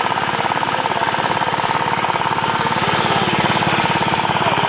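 Engine-driven water pump running steadily with a fast, even knocking pulse, pumping water out of the pond.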